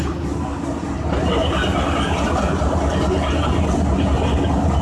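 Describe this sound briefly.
AGE 30 diesel-electric locomotive running with a steady low engine hum while it moves along the tracks, with a few sharp clicks along the way.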